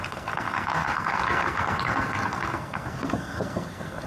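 Audience applauding: a short round of clapping that builds over the first second and dies away near the end.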